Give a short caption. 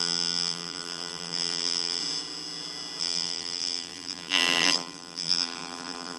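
A steady electrical hum made of many held tones, swelling and easing in stretches.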